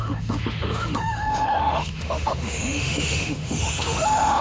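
Domestic hens clucking in short calls, growing louder near the end.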